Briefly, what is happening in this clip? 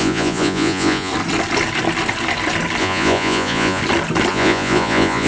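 A gallon of spring water glugging as it is poured into a brew bucket, a steady splashing pour broken by uneven gurgles. It is let to glug in to get oxygen into the water for primary fermentation.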